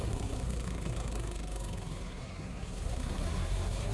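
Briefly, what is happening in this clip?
Mahindra 575 DI tractor's diesel engine pulling hard against a fully loaded trolley, straining enough to lift its front wheels, with a JCB 3DX backhoe's diesel engine running close behind.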